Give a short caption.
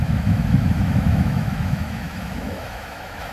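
Soda Springs Geyser, a captive carbon-dioxide-driven geyser, erupting: a steady rush of spouting water and falling spray with a low rumble.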